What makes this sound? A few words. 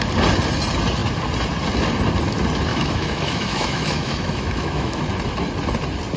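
floodwater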